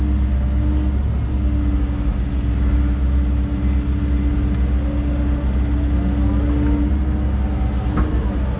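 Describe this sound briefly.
Excavator's diesel engine running steadily while the machine works, with a whine that rises and falls a few times as the hydraulics move the boom and bucket.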